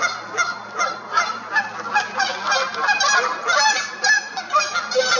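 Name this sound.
goose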